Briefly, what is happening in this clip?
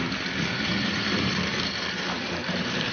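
Battery-powered Thomas & Friends Rebecca toy engine running around plastic track: the steady whir of its small electric motor with the rattle of its wheels on the track.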